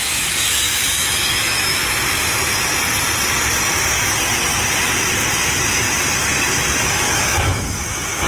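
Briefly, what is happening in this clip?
Jet engine of a jet-powered fire truck running steadily and loud.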